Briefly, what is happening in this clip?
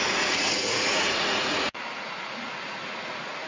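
Vacuum cleaner running with a steady rushing noise.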